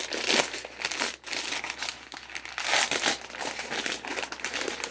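Amazon kraft-paper padded mailer being pulled and torn open by hand, giving a continuous run of irregular crinkling and crackling rustles.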